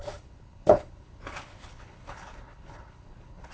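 Handling noises from a small foam RC airplane being lifted off its foam stand and turned over on a table: a few light knocks and rustles, with one sharp, louder knock a little over half a second in.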